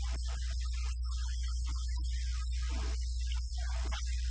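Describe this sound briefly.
Steady low electrical mains hum, with faint scattered sounds above it.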